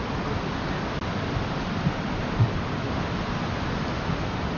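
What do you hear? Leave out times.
Steady rushing roar of water from the Hidden Falls cascade and its rocky creek, its tone shifting slightly at several cuts.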